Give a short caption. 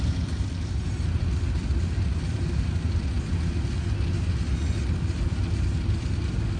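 Steady low rumble of engine and airflow noise heard inside the passenger cabin of an Airbus A380-800 descending on final approach.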